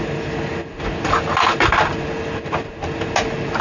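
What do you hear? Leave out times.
Scattered plastic and metal clicks and knocks of hands fitting a CD-ROM drive and its ribbon and power cable connectors into a desktop PC case.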